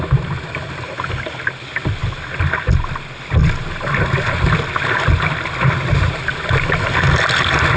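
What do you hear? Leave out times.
Whitewater rushing and splashing around a kayak running a rapid.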